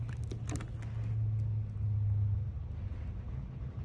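Light clicks and taps of the plastic car radio head unit being handled, bunched in the first second, over a low steady hum that stops about two and a half seconds in.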